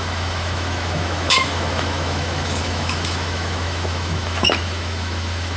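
Two sharp metallic clinks with a brief ring, about three seconds apart, the first the louder: a steel lug wrench knocking against the lug nuts of a car wheel as they are loosened. A steady low hum runs underneath.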